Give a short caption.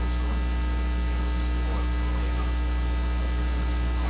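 Steady electrical mains hum at a low level, a deep buzz with a ladder of overtones, with a few faint scattered ticks.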